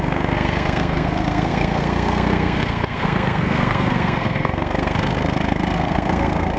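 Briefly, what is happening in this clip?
Go-kart engine heard from on board, running hard at high revs; its pitch drops sharply a few times as the throttle is lifted for corners and climbs again as it accelerates out.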